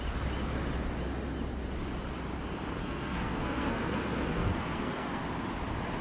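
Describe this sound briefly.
Ocean waves washing onto the shore.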